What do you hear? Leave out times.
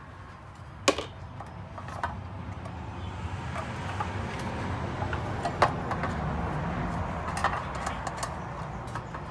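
Small clicks and taps of a screwdriver and screws as the fuel tank and carburettor of a two-stroke mower are taken apart, with a few sharper knocks.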